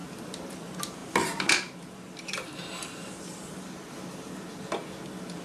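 Scissors and other small items being handled and set down on a sewing machine bed and table: a handful of light clicks and clinks, the sharpest just before the end.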